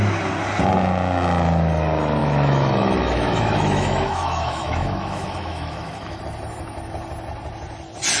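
A large vehicle engine running, its pitch falling over a few seconds as it slows and fades. Then a short hiss of released air near the end, like an air brake.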